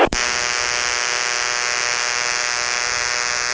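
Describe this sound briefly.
Police radio scanner audio.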